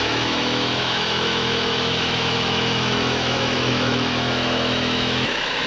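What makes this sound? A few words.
reciprocating saw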